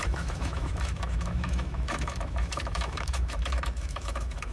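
A key being jiggled and twisted in a Jeep's ignition lock, giving irregular small clicks and rattles. The key won't turn because it belongs to a different Jeep.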